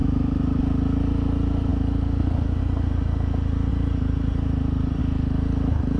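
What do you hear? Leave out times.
Single-cylinder motorcycle engine running under way.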